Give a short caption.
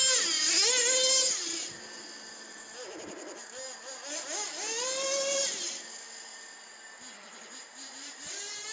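Radio-controlled truck fitted with chains, its motor whining up and down in pitch with each burst of throttle as it drives over snow. The loudest runs come in two long spells.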